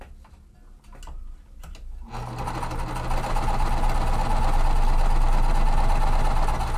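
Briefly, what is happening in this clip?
Sewing machine stitching a quilt-piecing seam.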